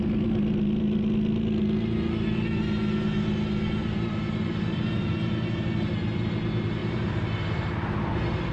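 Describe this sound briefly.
Supercar engines as the cars drive off slowly one after another.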